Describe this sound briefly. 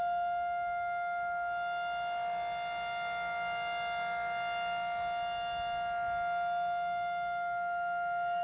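Federal Signal 508 rotating electromechanical warning siren sounding a steady single tone at full speed for its monthly test.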